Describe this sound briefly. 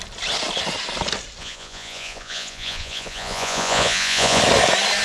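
Brushless RC truck driving over loose volcanic gravel.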